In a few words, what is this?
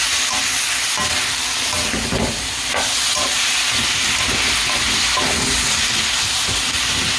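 frying vegetables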